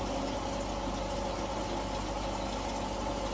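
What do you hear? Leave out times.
Wheat threshing machine running steadily with a low engine drone.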